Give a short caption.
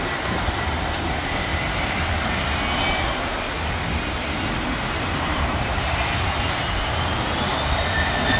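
Business jet engines running at a distance: a steady rush with a faint high whine over it.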